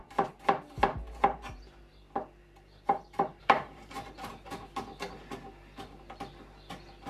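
Wide-bladed kitchen knife mincing garlic cloves on a cutting board: quick chopping strikes, about three or four a second, with a short pause about one and a half seconds in, then lighter, more scattered taps.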